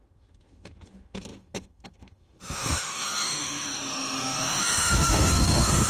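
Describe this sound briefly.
Circular saw switched on and spinning up with a rising whine.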